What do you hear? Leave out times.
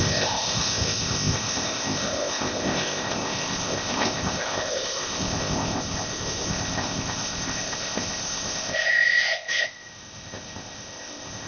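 Steam locomotive Otter of the 2 ft gauge Groudle Glen Railway hauling its carriages, heard from a carriage behind it: a steady hiss of steam over the running of the train on the rails.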